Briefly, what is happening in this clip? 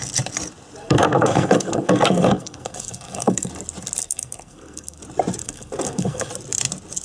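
A small screwdriver scraping and picking at the copper winding of a motorcycle ignition stator coil as the wire is unwound, with irregular clicks and scratches and the rustle of loose wire.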